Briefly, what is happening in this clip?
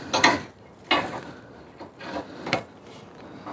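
Chainsaw mill's aluminium height-adjustment bracket being slid up a notch, with metal scraping, rubbing and clunks. The sounds come in a string of separate bursts.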